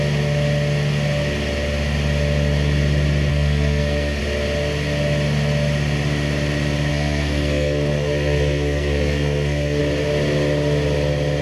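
Twin Wright R-2600 radial engines of a B-25 Mitchell bomber running loud and steady at high power during the takeoff run, heard from inside the fuselage.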